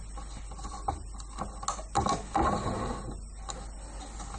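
Small plastic clicks and taps of a rubber-band loom and its hook being handled as bands are placed on the pins, with a quick run of sharper clicks about two seconds in.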